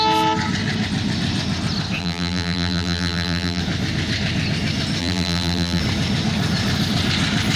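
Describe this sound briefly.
WDM3A diesel locomotive approaching and passing, its engine rumbling steadily and growing louder.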